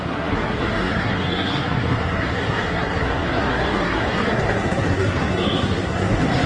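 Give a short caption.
Street traffic noise: a steady rumble of passing motor vehicles.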